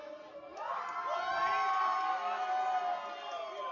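Bar audience cheering and shouting, many voices at once, swelling about a second in and easing off near the end.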